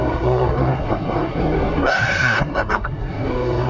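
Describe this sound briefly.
Pit bike engine running hard as the bike speeds down a paved road.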